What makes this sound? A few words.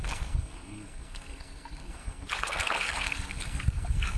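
water splash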